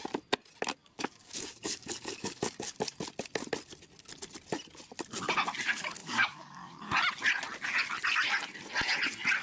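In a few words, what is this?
fish scaling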